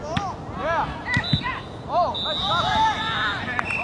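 Soccer players shouting and calling out on the pitch as a rebound shot goes in, with a couple of dull knocks of the ball about a second in. In the second half a steady high whistle tone sounds for over a second.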